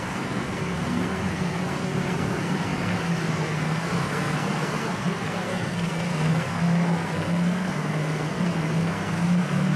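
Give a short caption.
2008 Toyota Yaris's 1.5-litre four-cylinder VVT-i engine idling steadily, a low even hum with a slight waver.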